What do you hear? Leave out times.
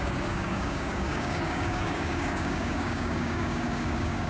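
Diesel engine and hydraulics of a Caterpillar 319D LN excavator running steadily under load, with a low rumble and a hum that shifts in pitch now and then.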